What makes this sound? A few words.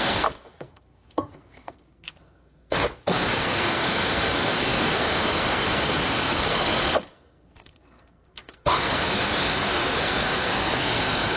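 power tool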